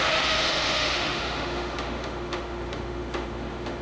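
Heavy whipping cream pouring from a carton into a pan: a soft hiss that fades away over the first two seconds or so, then a few faint ticks.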